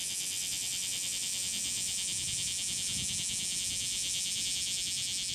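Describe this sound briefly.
Male bear cicada (kumazemi) calling to attract females.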